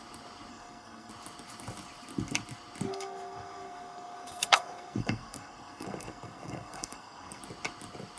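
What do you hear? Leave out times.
Scattered clicks and taps of a computer keyboard and mouse over a faint room hum.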